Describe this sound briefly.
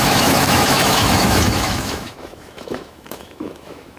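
An engine running steadily under a broad rushing noise.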